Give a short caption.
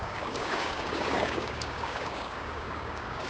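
Shallow trout stream flowing and gurgling over a riffle.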